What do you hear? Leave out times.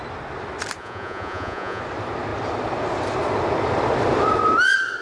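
An old green electric locomotive hauling freight wagons approaches, its running noise growing steadily louder.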